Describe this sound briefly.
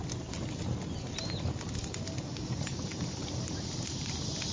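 Kitchen knife cutting into a whole red sea bream on a wooden cutting board, scoring its side, with scattered sharp clicks and taps of the blade on the board.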